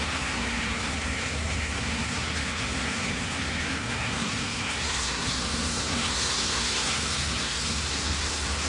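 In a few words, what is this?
frying fish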